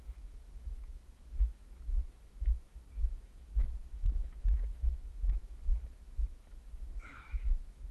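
Dull low thumps about two a second, the wearer's footsteps carried through a body-worn camera as he walks, with a few sharp clicks near the middle.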